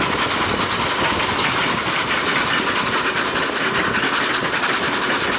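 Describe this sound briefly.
NSWGR 36 class 4-6-0 steam locomotive 3642 running with its passenger train, heard from a car pacing it alongside. The train's running noise blends with the car's road noise into a steady, even sound.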